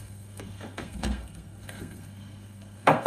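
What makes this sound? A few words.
door handle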